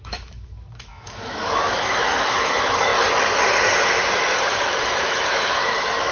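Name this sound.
hair dryer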